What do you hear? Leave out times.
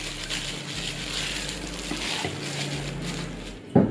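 Plastic glove rustling as a hand rubs marinade into raw chicken.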